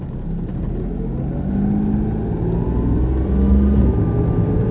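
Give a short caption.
A car's engine idles steadily, heard from inside the cabin, while the car waits at a red light.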